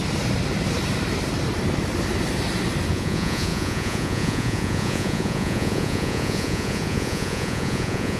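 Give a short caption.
Several AH-64 Apache helicopters running on the ground with rotors turning: the steady sound of their turboshaft engines and rotor blades, with a thin high whine held steady over it.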